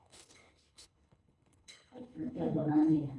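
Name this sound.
voice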